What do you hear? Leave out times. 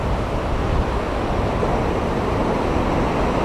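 Steady noise of sea waves breaking on a sandy beach, mixed with wind rumbling on the microphone.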